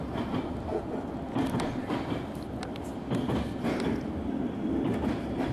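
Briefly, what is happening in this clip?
Train running, heard from on board: a steady low rumble broken by irregular clacks of the wheels over rail joints.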